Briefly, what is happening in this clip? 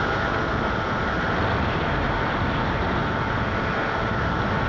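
Electric motor and propeller of a Bixler RC plane running steadily, heard from the onboard camera under loud wind rush.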